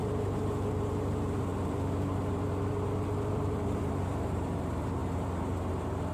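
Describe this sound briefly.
Tractor-driven wheat thresher running steadily while threshing, a loud even mechanical drone with a hum that wavers slightly in pitch.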